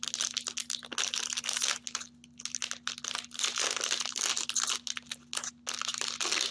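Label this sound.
foil wrapper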